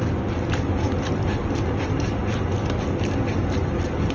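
Pasta and shrimp being tossed with metal tongs in a stainless steel pan: irregular light clicks and ticks, several a second, over a steady low hiss.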